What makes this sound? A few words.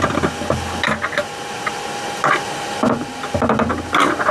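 metal tubing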